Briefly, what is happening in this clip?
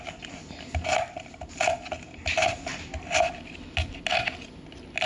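Chef's knife slicing Thai chili peppers on a wooden cutting board.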